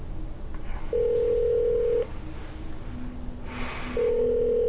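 Phone ringback tone heard while a call is placed and not yet answered: two long, steady beeps of one low tone, each about a second long and about three seconds apart, over a low steady rumble.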